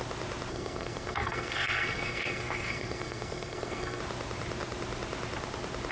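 Paper being handled on a craft table while a paper trimmer is set out, with one sharp knock about a second in, then a short rustling swish of paper.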